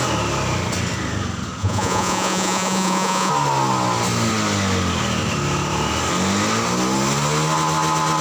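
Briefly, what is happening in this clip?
Honda Vario FI scooter's single-cylinder four-stroke engine being revved up and back down several times with the throttle, the last two revs longer and higher. The complaint being shown is that it stutters at high rpm as if short of fuel (brebet), a fault the mechanic goes after at the throttle position sensor.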